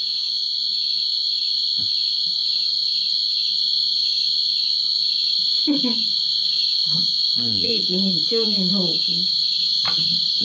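A steady, shrill chorus of night insects running without a break. A single sharp clink comes about five and a half seconds in.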